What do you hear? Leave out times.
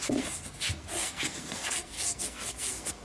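Bare feet pressing, shuffling and stepping in a thick layer of flour on a rug: irregular soft crunching and scuffing sounds.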